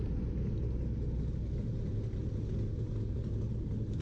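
A boat's engine running steadily, a loud low drone that holds the same pitch throughout, with a light clatter near the end.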